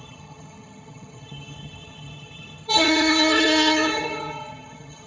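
Indian Railways diesel locomotive horn sounding one loud blast about two and a half seconds in. The blast holds for about a second, then dies away over a steady low rumble from the train.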